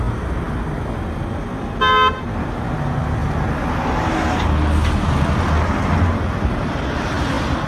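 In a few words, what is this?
road traffic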